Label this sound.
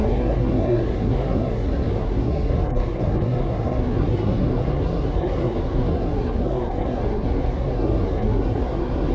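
motorcycle engine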